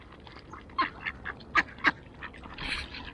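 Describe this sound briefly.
Mallard ducks quacking on the water: scattered short quacks.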